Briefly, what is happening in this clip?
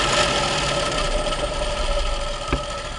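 Mini bike's small engine running steadily as it is ridden, its note holding fairly level.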